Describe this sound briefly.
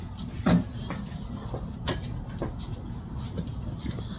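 A loaded barbell shifting on a lifter's shoulders: light clicks and knocks from the bar and plates.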